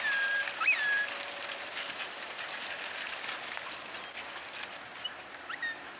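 Two short whistles about a second apart, each a quick rise and fall to a briefly held note, then a fainter one near the end, over a steady outdoor hiss.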